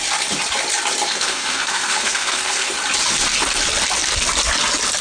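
Sewage water pouring in through a leaking apartment ceiling and splashing into a cooking pot set out to catch it, a steady rushing that grows louder about two and a half seconds in.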